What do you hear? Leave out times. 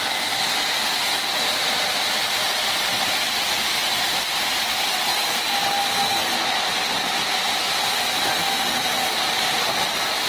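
Large vertical band saw running and cutting rubberwood logs as they are fed through. A steady, loud hiss of machinery with a constant high whine over it.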